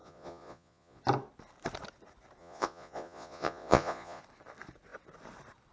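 A cardboard box's tape being slit with a blade and its flaps pulled open: scraping and crackling cardboard with several sharp clicks, the sharpest about four seconds in.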